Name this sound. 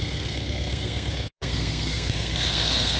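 concrete mixer truck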